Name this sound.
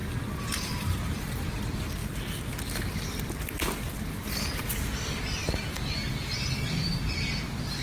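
rustling leaves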